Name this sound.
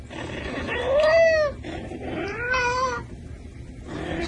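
cat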